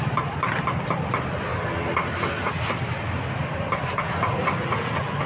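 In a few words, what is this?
cleaver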